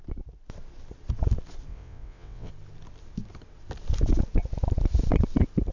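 Kittens scuffling in a woven cat house, their fur and bodies brushing and bumping right against the microphone: a run of rubbing noise and dull knocks, loudest and busiest about three and a half to five and a half seconds in.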